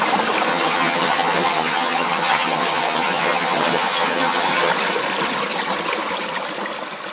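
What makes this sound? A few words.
creek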